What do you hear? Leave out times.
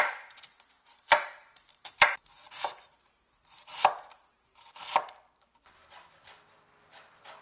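Chef's knife cutting vegetables on a wooden cutting board.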